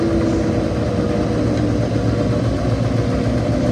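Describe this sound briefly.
LG direct-drive front-loading washing machine running: a steady hum with a thin motor whine that falls slowly in pitch.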